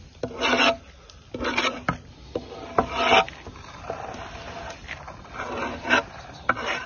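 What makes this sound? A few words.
knife on cutting board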